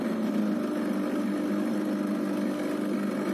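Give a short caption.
Small fishing boat's engine running steadily at cruising speed, a constant low drone over a hiss of wind and water.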